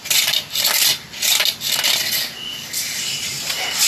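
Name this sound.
swishing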